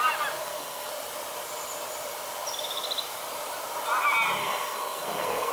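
Geese honking faintly: a short bout of calls at the start and another about three and a half seconds in. A small bird gives a brief trill about two and a half seconds in.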